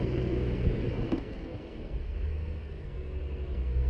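Excavator's diesel engine running steadily at a low pitch. A brief knock about a second in.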